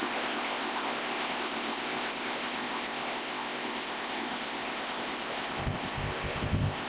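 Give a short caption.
Waterfalls cascading over Plitvice's travertine barriers: a steady, unbroken rush of falling water.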